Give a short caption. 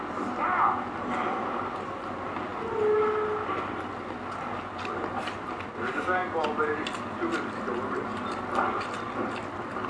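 Chewing and small mouth clicks from someone eating rice by hand, over a steady background hum with brief faint voices now and then.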